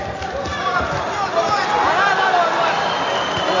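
Boxing arena crowd noise, many voices shouting at once, with occasional dull thumps from the ring.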